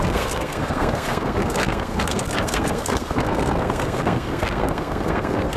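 Wind and road noise from a moving vehicle, with many irregular rattling clicks.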